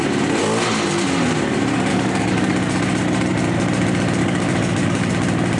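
1974 Yamaha RD250 two-stroke parallel-twin engine running: a few blips of the throttle, then a steady idle. The sound cuts off abruptly near the end.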